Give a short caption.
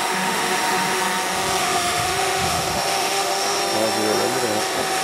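Quadcopter camera drone hovering, its four propellers giving a steady buzzing whine made of several pitches at once.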